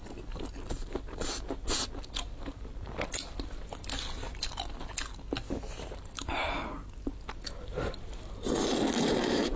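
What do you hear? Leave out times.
Close-miked eating of a soft steamed bun and a stew with glass noodles: steady chewing and wet mouth clicks.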